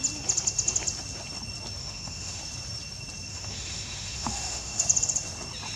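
Outdoor ambience with a steady, high insect drone. Over it come two quick bursts of rapid, high-pitched chirping, one near the start and one about four and a half seconds in, and a few faint short calls.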